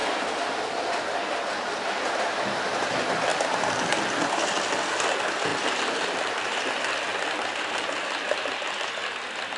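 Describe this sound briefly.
00-gauge model trains running on the layout's track.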